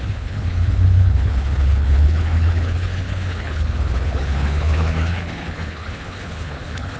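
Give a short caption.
Low rumble of an approaching diesel freight locomotive.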